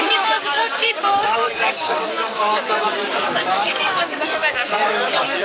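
Several people chatting at once, their voices overlapping into an unbroken babble of conversation.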